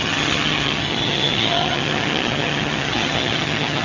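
Steady, even noise of city street traffic.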